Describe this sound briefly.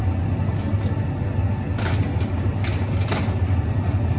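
Behind a cafe counter: a steady low hum under scattered clicks and rattles as a bag of coffee beans and a grinder hopper are handled.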